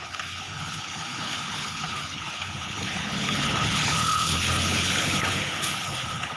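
A motor vehicle passing close by: its low engine rumble swells to a peak about four and a half seconds in and then fades, and a short horn toot sounds at the very end.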